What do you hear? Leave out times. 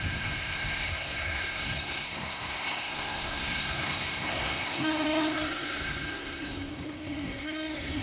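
Electric RC scale helicopter modelled on the Aérospatiale SA 315B Lama, in flight: the steady whine of its electric motor and gears over the whir of the rotor blades.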